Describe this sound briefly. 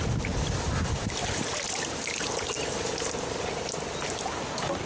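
Water splashing and trickling as a tench is returned to the lake, with scattered sharp clicks from fishing tackle being handled.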